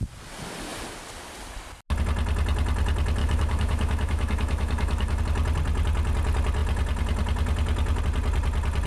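Small waves washing at the shore for about two seconds, then, after an abrupt cut, a small wooden boat's inboard engine running loudly with a fast, steady low pulsing.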